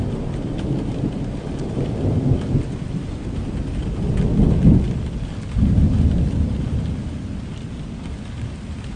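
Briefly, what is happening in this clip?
Steady rain falling.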